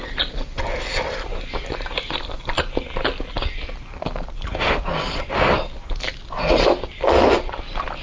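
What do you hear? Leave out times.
Close-miked eating: wet chewing, lip smacks and small clicks of the mouth on saucy meat and wide glass noodles.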